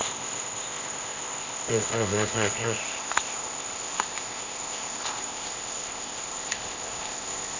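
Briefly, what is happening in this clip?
Steady high-pitched chorus of swamp insects, a continuous shrill drone with no breaks, with a few faint clicks scattered through it.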